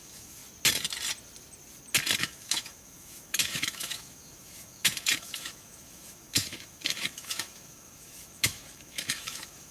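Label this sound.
hoe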